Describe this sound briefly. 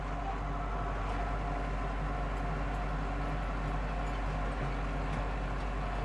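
Landini Blizzard 65 tractor's diesel engine running steadily under load, heard from inside the cab as it pulls a smooth roller.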